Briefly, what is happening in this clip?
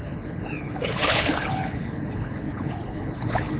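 Water splashing and sloshing as a hooked fish thrashes at the surface close to the bank.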